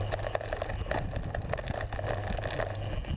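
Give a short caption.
Mountain bike riding fast down a rough gravel trail: tyres crunching over loose stones and the bike rattling continuously, over a steady low rumble.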